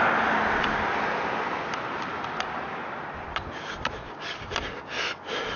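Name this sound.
hockey stick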